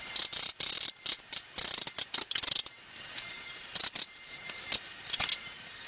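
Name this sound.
chisel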